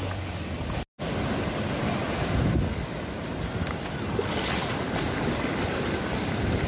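Surf breaking and washing over a shallow beach, with wind buffeting the microphone. The sound drops out briefly about a second in.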